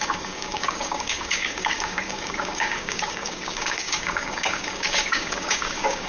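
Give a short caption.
Eggs frying in hot oil in a nonstick pan: a steady sizzle with frequent sharp crackling pops as the oil spits.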